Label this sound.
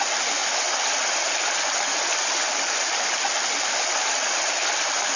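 stream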